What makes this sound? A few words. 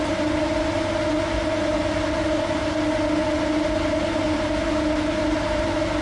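electric fan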